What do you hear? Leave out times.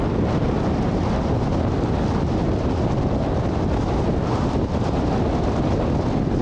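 Steady road noise of a car driving: an even, low rumble of tyres and wind, with wind buffeting the microphone.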